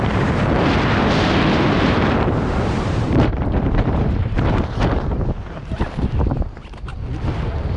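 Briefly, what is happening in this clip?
Wind rushing over a helmet camera's microphone in wingsuit flight, loud and steady.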